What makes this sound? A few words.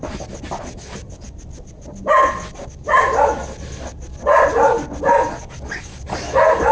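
piglet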